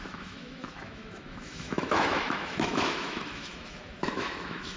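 Tennis ball struck by rackets and bouncing during a rally on an indoor court: about five sharp, echoing pops. The loudest comes a little before the middle.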